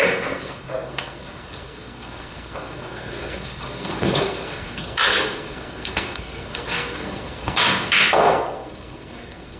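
Pool hall room sound: a low steady background with faint voices and a handful of short scuffs and knocks, the loudest a little after halfway and again near the end.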